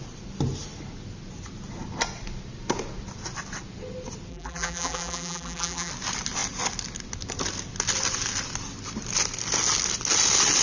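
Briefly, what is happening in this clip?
Watch packaging being handled: cardboard flaps and boxes rustling and scraping in irregular spells, with scattered clicks.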